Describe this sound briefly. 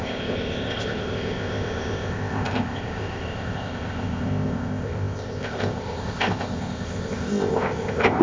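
SANY long-reach hydraulic excavator's diesel engine running steadily as the boom swings and digs.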